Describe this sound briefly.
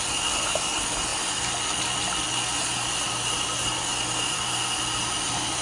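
Kitchen faucet running cold water into a stainless steel saucepan of potato pieces, topping it up so they are covered.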